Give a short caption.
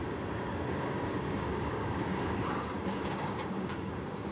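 Freight train tank cars rolling past close by: a steady rumble of steel wheels on rail, with clickety-clack as the trucks cross rail joints.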